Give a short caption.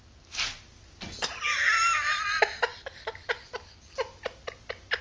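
A woman laughing.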